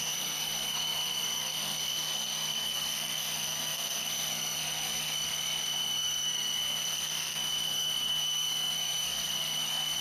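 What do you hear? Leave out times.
1998 Supermax Rebel-8 CNC vertical machining center running, with a few knocks and clicks early.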